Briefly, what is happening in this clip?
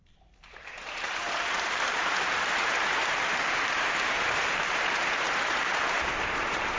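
Audience applauding.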